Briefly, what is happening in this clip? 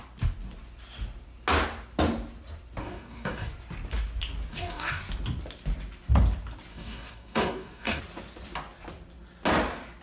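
Plastic water bottle being flipped and thudding down again and again, about ten sharp knocks and clatters spread out.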